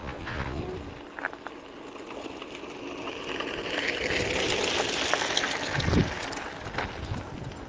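A vehicle passing by: its noise swells to a peak about halfway through and then fades, with a few faint clicks.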